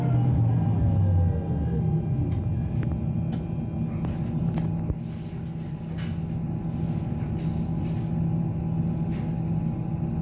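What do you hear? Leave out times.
Düwag MGT6D low-floor tram heard from inside.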